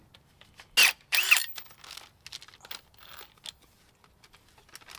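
Metal clanks and clicks of a screw-type spring compressor being handled and hooked onto a strut's coil spring. Two sharp, ringing metallic clanks come about a second in, followed by light clicks and rattles.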